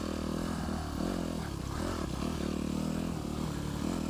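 Yamaha YZ250F's four-stroke single-cylinder engine pulling the dirt bike along a trail, the revs dipping and rising again several times as the throttle is worked.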